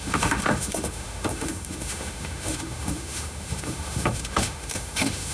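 Irregular light clinks and knocks of a replacement turbocharger being handled and worked into position against the engine's exhaust manifold studs and surrounding parts.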